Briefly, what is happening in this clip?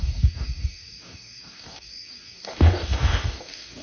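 A hooked fish thrashing and splashing at the water's surface as it is reeled toward the shore, in three bursts.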